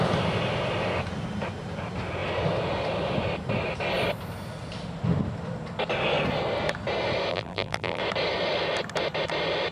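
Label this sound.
freight train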